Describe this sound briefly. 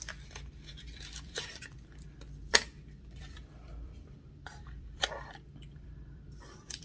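Cardboard box torn open by hand close to the microphone: crackling and ripping of paperboard with many sharp snaps.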